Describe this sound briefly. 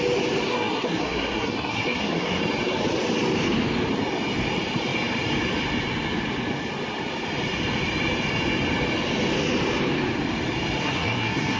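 Class 390 Pendolino electric train running alongside the platform: a steady rumble of wheels on rail with a high whine held over it, and a few brief rising sweeps.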